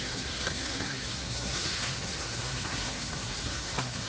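Battered potato wedges frying in hot oil in a frying pan: a soft, steady sizzle with scattered small pops and crackles.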